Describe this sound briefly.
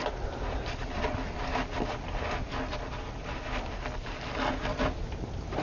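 Cloth shop rag wiping and rubbing inside an open rear differential housing and along its bare metal gasket flange: soft, irregular scrubbing strokes over a steady low background hum.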